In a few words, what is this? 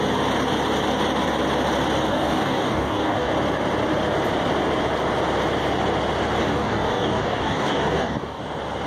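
truck engine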